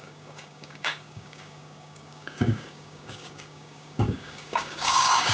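Handling sounds from the thin plastic film of a microwave's membrane keypad and the panel housing: a sharp click about a second in, two dull knocks, another click, then the film rustling near the end. A faint steady hum sits underneath.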